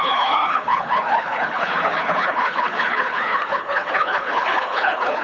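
A live audience laughing, many people at once, holding steady throughout.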